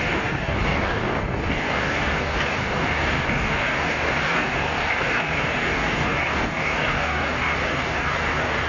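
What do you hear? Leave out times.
The diesel engine of a SANY single-drum vibratory roller running steadily as the roller drives down a truck's loading ramp onto the ground.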